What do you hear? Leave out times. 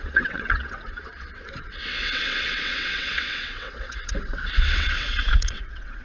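Scuba diver breathing through an open-circuit regulator underwater.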